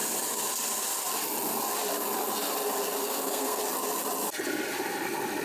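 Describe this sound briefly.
Garden hose spray nozzle blasting water into an empty glass aquarium, a loud steady hiss and splatter.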